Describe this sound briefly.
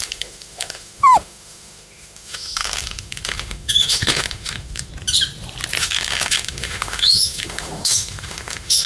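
A macaque crinkling a plastic snack wrapper, making sharp crackles on and off.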